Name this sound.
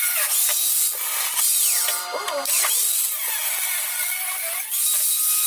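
angle grinder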